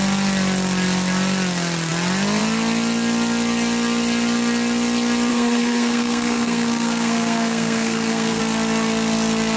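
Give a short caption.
Laser four-stroke model aircraft engine running on a test stand after its seized carburettor was freed and reset, with the needle not yet leaned out.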